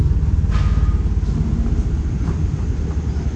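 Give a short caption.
Street traffic.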